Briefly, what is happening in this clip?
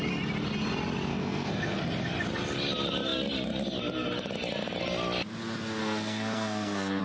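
Motorcycles and scooters passing one after another, engines accelerating and changing pitch as they rev and shift. The engine note switches abruptly several times as one pass gives way to the next.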